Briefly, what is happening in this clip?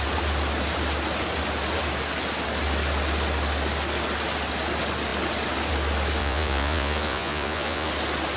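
Mountain river flowing, a steady rush of water.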